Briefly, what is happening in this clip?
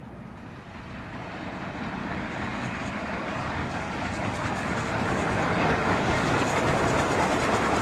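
Steam-hauled passenger train, a BR Standard Class 9F locomotive and its coaches, running past on the rails.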